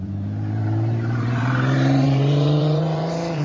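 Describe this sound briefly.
Performance car engines accelerating hard in a run of separate clips, the revs climbing, dropping at each gear change and climbing again.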